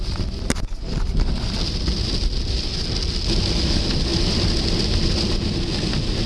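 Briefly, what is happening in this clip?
Steady road noise inside a car driving on a wet road in rain: hiss of tyres on the wet surface over a low engine and road rumble.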